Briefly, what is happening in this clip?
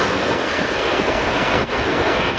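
Boeing 787-8 Dreamliner's jet engines spooling up to take-off power.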